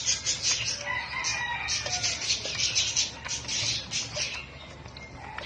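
Puppies crunching dry kibble from a stainless steel bowl, a quick run of crunches several times a second that eases off about four and a half seconds in. A few short high calls sound faintly underneath.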